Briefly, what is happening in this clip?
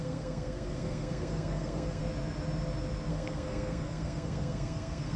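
MRTJ 1000 Series 'Ratangga' metro car.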